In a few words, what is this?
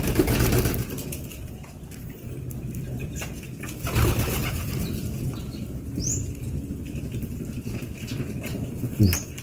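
pigeon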